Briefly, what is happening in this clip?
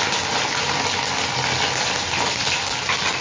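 Chopped onion, green chillies and spice paste sizzling in hot oil in a black iron kadai, stirred with a metal spatula that scrapes and ticks against the pan.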